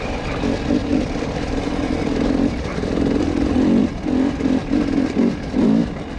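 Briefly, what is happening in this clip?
KTM 300 XC-W two-stroke single-cylinder enduro engine under way on the trail, revving up and falling back again and again as the throttle is worked, its pitch climbing in sharp surges several times.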